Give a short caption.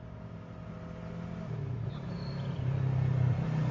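Motorcycles riding past one after another, in separate cuts. First a large touring motorcycle with a low rumble, cut off abruptly.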